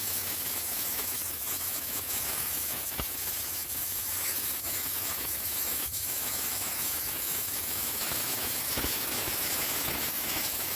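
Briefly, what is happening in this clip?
Optima Steamer steam cleaner wand jetting pressurised steam, a steady hiss.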